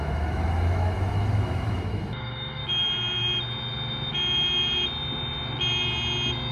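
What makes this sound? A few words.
siren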